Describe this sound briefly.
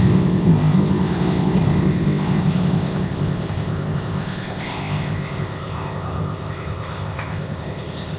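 Steady motor-vehicle engine and traffic noise.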